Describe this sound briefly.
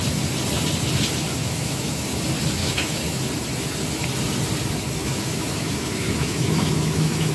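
A steady, even hiss throughout, with a few faint soft clicks.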